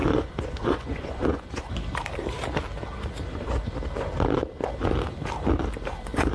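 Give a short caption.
Close-miked crunching and chewing of mouthfuls of shaved ice: a steady run of short, crisp, irregular crunches.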